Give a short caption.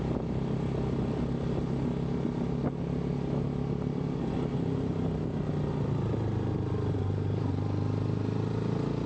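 GPX motorcycle engine running steadily at road speed, with wind rushing over the microphone.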